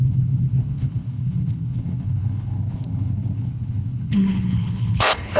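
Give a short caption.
Low, steady rumble of an idling car heard from inside the cabin, with scattered clicks and crackles.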